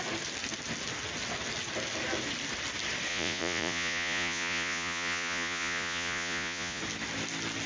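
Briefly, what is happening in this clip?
Heavy rain falling steadily on a wet paved street and pavement, making an even, unbroken hiss.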